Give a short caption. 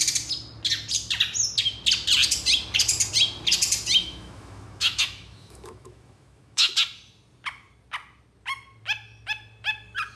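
A moulting long-tailed shrike singing loudly.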